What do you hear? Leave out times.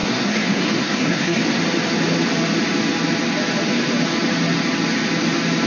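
Small multirotor drone's propellers whirring steadily as it hovers, a constant buzz made of many tones held at one pitch.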